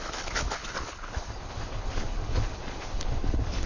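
Irregular clicking taps of running-pole tips striking the ground along with footsteps, as two people walk off using the poles. Underneath is a low rumble of wind on the microphone that grows stronger in the second half.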